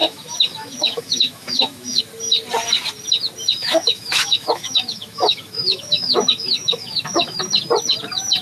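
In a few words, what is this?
chick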